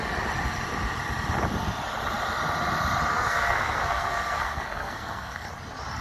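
A steady engine drone, loudest for a couple of seconds mid-way, over a fluttering low rumble of wind on the microphone.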